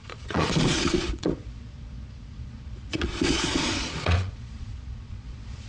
Sound effects > Objects / House appliances
Teak Nightstand Open and Close
A teak wood bedside nightstand is opened and closed.